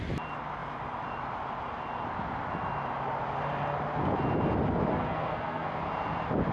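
Jet engines of a United Boeing 787 at takeoff thrust on its takeoff roll: a steady rush. A faint high beep repeats about every two-thirds of a second, and gusty low rumbles come in about four seconds in and again near the end.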